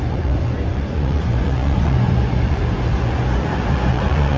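Two coupled CrossCountry Class 220 and 221 Voyager diesel-electric multiple units running along the platform as they arrive. Their underfloor diesel engines give a steady low hum over the rumble of the wheels on the rails.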